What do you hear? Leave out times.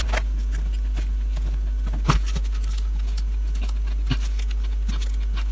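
Small metal hardware and tools clicking and tapping on the bench as a power-supply case is assembled by hand: irregular light clicks over a steady low hum.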